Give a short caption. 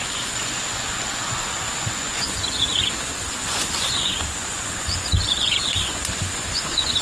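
A wok of curry sizzling over a crackling wood fire.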